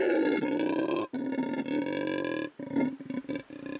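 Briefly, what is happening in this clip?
Male red howler monkey giving his loud territorial howl: a long, continuous deep call that breaks into shorter howls with brief gaps in the later part, nearly stops for a moment.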